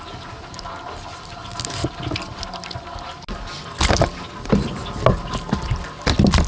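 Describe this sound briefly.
Knife cutting raw chicken drumsticks on a wooden chopping board: soft wet slicing and faint taps.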